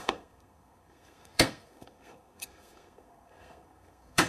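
Mallet striking a bench chisel to chop out dovetail waste in wood: four sharp knocks at uneven gaps of a second or more, one of them light.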